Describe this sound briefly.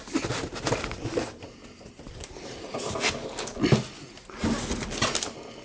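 Cardboard and white foam packing being pulled apart and slid out by hand, rubbing and scraping in irregular bursts.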